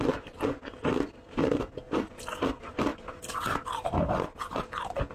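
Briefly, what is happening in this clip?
Crushed flavoured ice crunched and chewed in the mouth, close to clip-on microphones: a rapid, continuous run of crunches.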